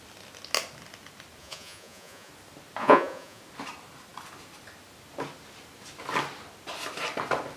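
Tabletop handling noises: a food colouring tube and a small packet picked up and set down beside a glass bowl. There is a sharp knock about three seconds in and a cluster of rustles and taps near the end.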